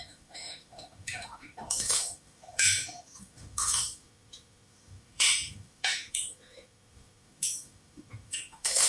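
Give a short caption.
Close-up eating sounds: irregular wet mouth clicks and chewing of rice noodles and salad, with now and then a light tap of a spoon or fork on a steel tray.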